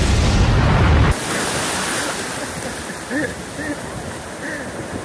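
A loud, deep rumble of a giant wave crashing, from an inserted disaster-film clip, that cuts off suddenly about a second in. Then sea surf and wind noise on the microphone.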